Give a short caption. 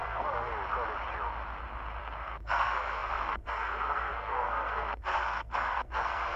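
Shortwave receiver's speaker giving steady static on the 3 MHz band.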